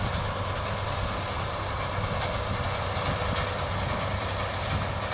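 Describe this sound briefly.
CLAAS Mercator 75 combine harvester running while harvesting.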